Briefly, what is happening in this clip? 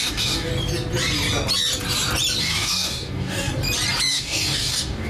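Many caged parrots squawking and chattering at once, a dense tangle of short, harsh, overlapping calls.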